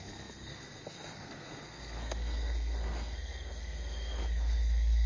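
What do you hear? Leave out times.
Crickets chirring steadily.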